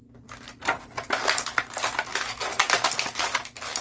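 Clear plastic bag around a toy figure crinkling and crackling as it is handled and pulled open, a dense irregular run of crackles starting about a second in.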